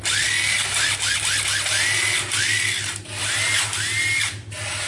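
Makita cordless impact driver run unloaded in a series of trigger pulls, the motor spinning up and winding down each time, with a few quick short blips among longer runs.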